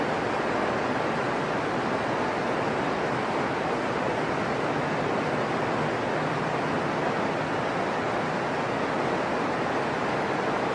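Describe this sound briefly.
Heavy rain falling steadily on leafy trees, an even rushing hiss that holds without change.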